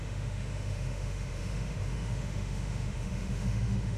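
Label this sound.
car engine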